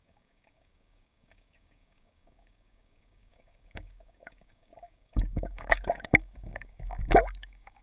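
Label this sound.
water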